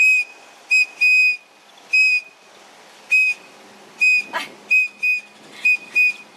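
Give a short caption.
A small toy whistle blown by a child in many short, sharp toots at one high pitch, in quick uneven runs.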